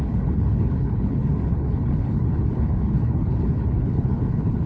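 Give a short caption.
Steady cabin rumble of a Boeing 737 MAX on final approach, heard from a window seat over the wing: rushing air and its CFM LEAP-1B engines, with a faint steady whine.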